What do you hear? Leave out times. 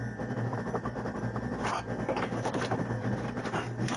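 Plastic packaging and a plastic water bottle being handled.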